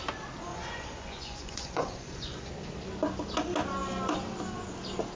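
A scatter of short, sharp clicks and light taps, most of them close together in the second half, over a faint low hum that sets in about three seconds in.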